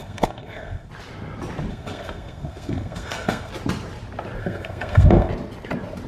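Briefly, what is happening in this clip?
Close handling noises: scattered clicks and knocks as hands work around a lawn mower's plastic grass-catcher bag.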